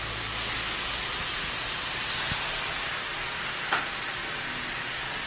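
Caper brine sizzling in hot butter and oil in a stainless-steel sauté pan: a steady hiss, with a small pop about three and a half seconds in.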